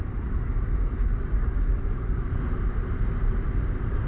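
Steady outdoor beach ambience: a low rumble with a soft hiss over it, from wind and surf.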